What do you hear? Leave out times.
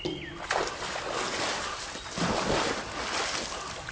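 Brown bears wading through pond water, splashing in several loud bursts, with small birds chirping in the background.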